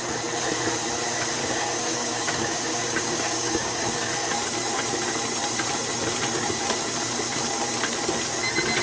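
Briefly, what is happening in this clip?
KitchenAid stand mixers running, their motors whirring steadily while mixing bagel dough.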